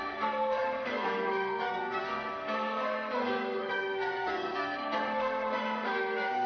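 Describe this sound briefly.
A ring of eight church bells cast by John Taylor & Co ringing changes: an unbroken, even run of strikes, one bell after another, with the ringing of each overlapping the next.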